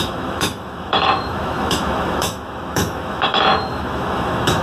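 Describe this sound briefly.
Hammer blows on a steel anvil as hot fork stock is wrapped around its loop. The strikes are sharp and irregular, come in short runs and sometimes ring briefly, over a steady background hiss.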